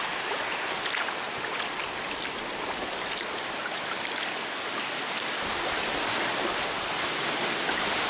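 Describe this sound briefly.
Sea water sloshing and splashing around a kayak inside a sea cave: a steady hiss with scattered small splashes and drips.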